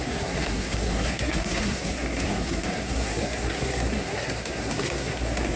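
Bicycle rolling along a paved road: a steady low rumble of tyres and wind on the microphone, with a few faint clicks.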